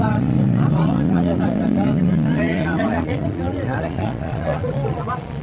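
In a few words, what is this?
vehicle engine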